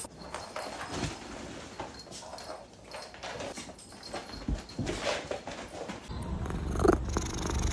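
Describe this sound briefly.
Scattered light knocks and rustles of a dog and cat at play.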